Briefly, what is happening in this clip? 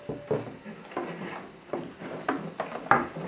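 Irregular clicks, taps and knocks of small objects being handled and set down on a wooden box top.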